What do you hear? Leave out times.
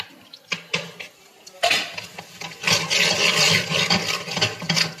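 Soft cooked potatoes and carrots being pressed and scraped with a wooden spoon through a plastic food mill.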